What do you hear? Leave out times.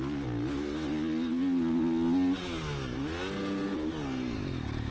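Race-built single-cylinder four-stroke engine of a GasGas 450 motocross bike ridden hard, revving up and dropping off again and again through the gears and on and off the throttle.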